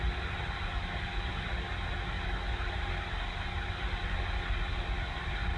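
Steady low hum with an even hiss of room tone and a few faint steady tones, unchanging throughout, with no distinct events.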